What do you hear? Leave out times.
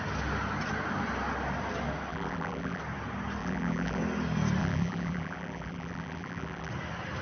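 Street traffic: vehicles running past on the road in a steady wash of noise.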